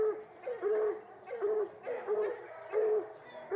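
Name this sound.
dog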